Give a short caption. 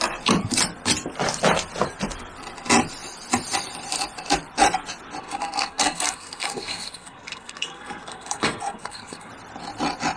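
Hand carving tools, a knife and a palm gouge, cutting into cottonwood bark: irregular short slicing and scraping strokes, with a few louder, sharper cuts.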